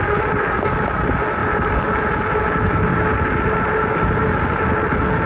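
Riding noise from a moving e-bike: wind on the microphone and tyre rumble, with a steady hum of several tones under it.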